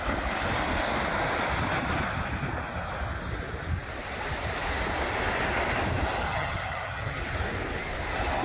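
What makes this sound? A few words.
sea waves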